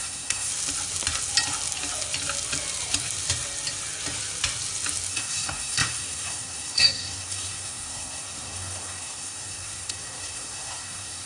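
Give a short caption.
Minced garlic frying with a faint sizzle in a stainless steel pot. Chopsticks knock against the metal now and then.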